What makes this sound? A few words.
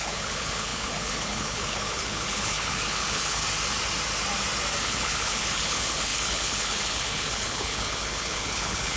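hiss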